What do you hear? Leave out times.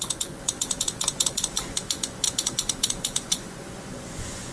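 Fantech Aria XD7 gaming mouse buttons clicked in rapid runs of quick, sharp clicks, with short pauses between the runs.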